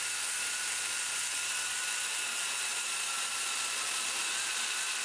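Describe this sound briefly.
Die grinder with a burr whining at a steady high pitch as it grinds the cast-iron exhaust port of a Chevy small-block 601 cylinder head.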